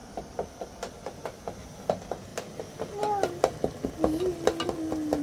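Steady rhythmic knocking, about three strokes a second, like a utensil working in a pot. About halfway in, a voice joins, humming one long held note.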